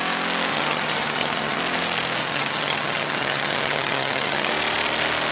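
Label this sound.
motorcycle engine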